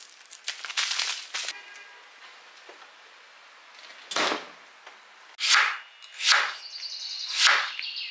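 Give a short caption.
Plastic food packaging rustling at the refrigerator.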